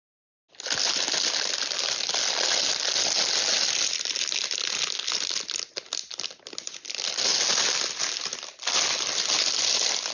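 Clear plastic bag of mini sweet peppers crinkling as it is handled close up. It starts about half a second in and comes in several spells with short breaks.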